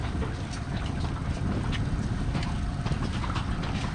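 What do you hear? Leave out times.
Boat's outboard motor running steadily at trolling speed, with wind buffeting the microphone and a few brief sharp knocks.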